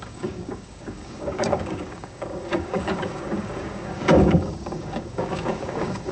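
A pull-out bed on a wheeled frame sliding out of a wall alcove, with scraping, rattling knocks and one heavy thud about four seconds in.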